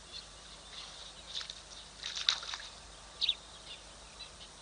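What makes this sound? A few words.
animal call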